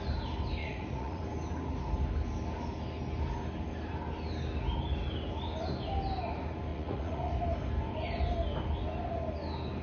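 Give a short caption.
Birds calling outdoors: many short, repeated falling chirps.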